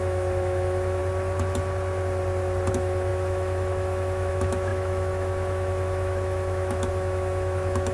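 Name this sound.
mouse click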